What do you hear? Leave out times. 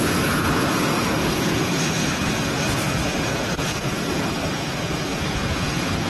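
Carrier jet aircraft engines running loud and steady on the flight deck.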